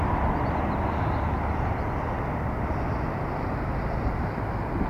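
Steady low road and engine rumble of a campervan on the move.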